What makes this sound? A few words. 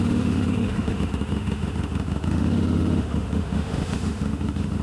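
motorcycle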